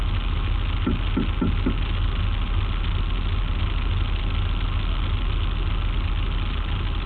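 Steady low rumble of street traffic, with four quick knocks about half a second in, roughly a quarter second apart.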